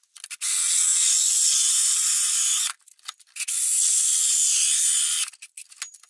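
Cordless drill with a hole saw cutting through the thin wall of a clear plastic storage box, in two runs of about two seconds each with a hissing, rasping cut and a few short clicks between and after. The cut is taken gently, turning only a little until the saw goes through, so the thin plastic does not crack.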